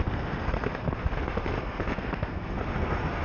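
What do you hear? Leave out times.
Wind buffeting a helmet-mounted camera microphone on a moving motorcycle: a dense, crackling rush that covers the bike's own sound.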